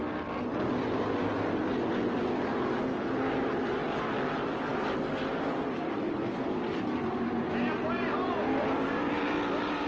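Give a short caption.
Winged sprint cars racing, their V8 engines running hard, several at once, the pitch rising and falling without a break as the cars throttle through the turns and pass by.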